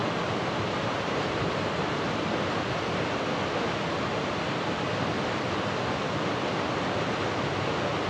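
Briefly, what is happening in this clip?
Continuous, even rush of water, unbroken and unchanging.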